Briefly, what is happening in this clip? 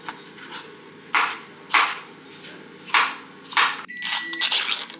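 Kitchen prep sounds: a kitchen knife chopping a cucumber on a bamboo cutting board in a run of sharp knocks, with plates and utensils clinking on the counter.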